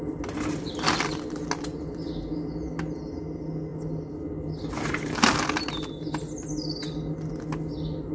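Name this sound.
parrot bathing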